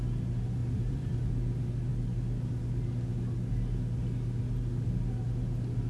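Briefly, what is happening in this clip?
Steady low mechanical hum of a portable air conditioner running, holding an even level throughout.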